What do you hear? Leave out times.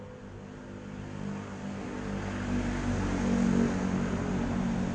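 A motor vehicle passing by.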